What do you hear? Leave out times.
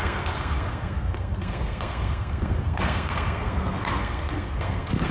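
Badminton rally.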